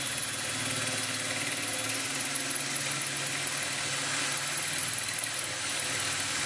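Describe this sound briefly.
Power drill with a 1/8-inch bit drilling out a hole in a Ford C6 automatic transmission's steel valve-body separator plate. It gives two short starts on the trigger.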